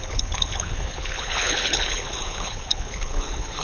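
Sea water lapping and sloshing against a fishing kayak's hull, with scattered small clicks.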